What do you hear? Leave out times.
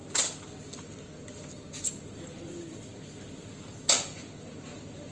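Drill squad's boots stamping and rifles knocking in unison as the cadets come to attention with arms.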